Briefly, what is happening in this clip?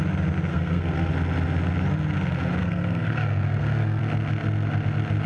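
Quadcopter motors and propellers buzzing, close to the onboard camera.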